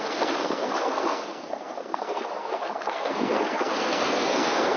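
Small waves washing in the shallows at the water's edge, a steady rush of surf that eases a little and then swells again near the end.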